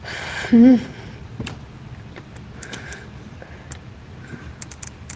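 A breath and then a short wavering vocal sound from a voice about half a second in, followed by a few faint scattered clicks.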